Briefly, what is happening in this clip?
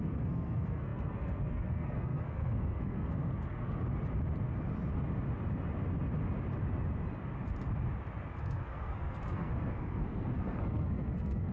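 Airbus A330-200's twin Rolls-Royce Trent 700 turbofans at high thrust on the takeoff roll: a loud, steady jet roar with a deep rumble and a faint whine above it.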